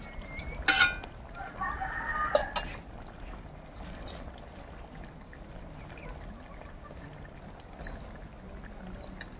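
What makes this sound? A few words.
cooking utensils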